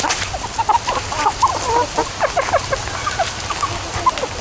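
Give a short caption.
A flock of mostly asil gamefowl hens and pullets clucking in short, scattered, overlapping calls.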